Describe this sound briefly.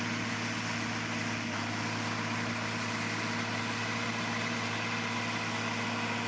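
Fiat 180-90 tractor's diesel engine running steadily under load, pulling a reversible plough through stubble.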